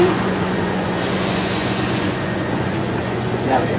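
A steady low mechanical hum with light outdoor background noise.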